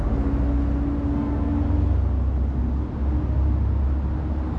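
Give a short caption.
City street traffic: motor vehicles running by with a steady low rumble.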